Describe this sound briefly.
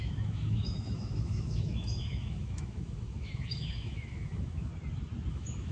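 Outdoor nature ambience.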